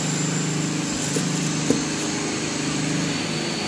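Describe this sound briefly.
A steady mechanical hum with a hiss over it.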